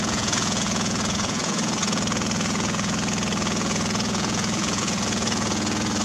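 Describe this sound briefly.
Boat engine running steadily under way, a constant low pitched drone over a steady rushing noise.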